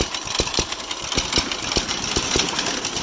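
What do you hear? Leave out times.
Hit-and-miss engine of an Ideal power lawn mower running at idle: sharp firing pops at uneven intervals over a continuous mechanical clatter, the governor letting it fire only now and then.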